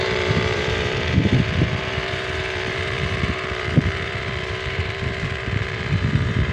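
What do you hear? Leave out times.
Small engine of a motorized crop sprayer running steadily, with wind buffeting the microphone.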